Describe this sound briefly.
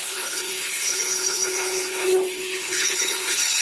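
Electric angle grinder running under load, its disc cutting into the steel of an old cleaver blade: a steady motor whine under the harsh hiss of disc on metal.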